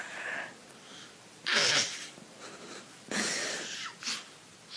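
A dog sneezing with its nose against a baby: short, sharp sneezes about a second and a half apart, the first the loudest, followed by a smaller one.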